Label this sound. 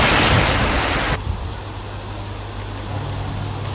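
water splash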